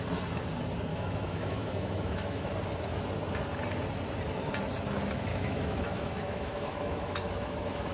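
City street ambience dominated by a steady low rumble of vehicle engines in traffic, with a few faint clicks and clatters.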